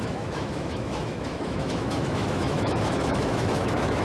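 Fireball looping ride's train running around its giant ring track: a continuous loud rumble of wheels on the steel track with scattered rattling clicks.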